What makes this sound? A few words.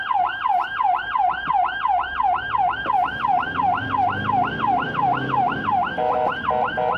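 siren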